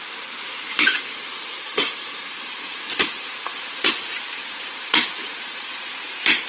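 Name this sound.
tool strikes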